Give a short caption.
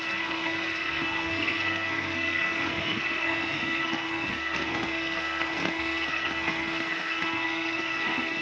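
Electric hand mixer running steadily on high speed, its beaters whipping chilled cream in a stainless steel bowl: an even, unbroken motor whine.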